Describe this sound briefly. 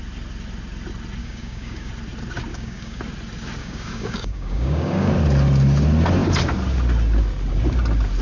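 Off-road 4x4 engine running steadily at low revs.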